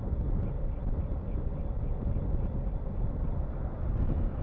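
Heavy wind rumble on a bicycle-mounted camera's microphone during a fast descent, with the noise of a car coming up from behind and passing close near the end.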